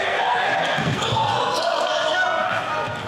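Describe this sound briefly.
Floorball play in a reverberant sports hall: voices of players and spectators calling out, with frequent sharp clacks of sticks and the plastic ball on the floor and boards.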